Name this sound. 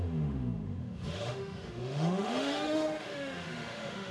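car engine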